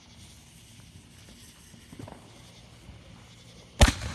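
Consumer firework: a faint fuse hiss, then about four seconds in a sudden loud bang as it ignites, followed by a rushing hiss of sparks.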